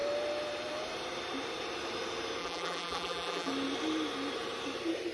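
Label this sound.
electric mixer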